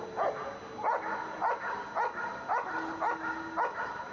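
German Shepherd barking at a helper holding a protection sleeve: eight sharp, evenly spaced barks, about two a second.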